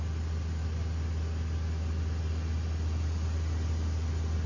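Steady drone of the Mooney M20E's four-cylinder Lycoming engine and propeller in flight, heard inside the cabin: a deep, even hum with a hiss of air noise over it.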